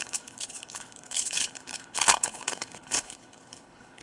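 Foil trading-card pack wrapper being torn open and crinkled by hand: a run of crackling bursts, loudest just after two seconds in, that stops about three seconds in.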